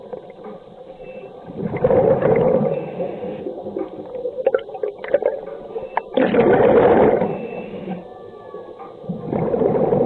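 A scuba diver breathing out through a regulator underwater: a bubbling rush about a second long, three times at intervals of three to four seconds, with faint clicks in between.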